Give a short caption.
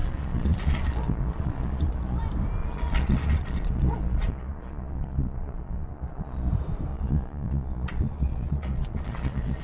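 Wind buffeting the microphone in a steady low rumble, with scattered clicks and rustles of the jump rope and its metal hardware being handled.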